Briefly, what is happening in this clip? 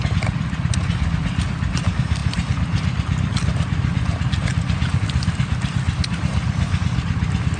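Crisp bites and chewing of raw red bell pepper.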